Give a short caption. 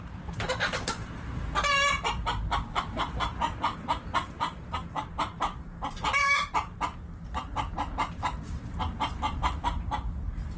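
Backyard chickens clucking in a steady run of short clucks, with five louder drawn-out hen calls spaced through it.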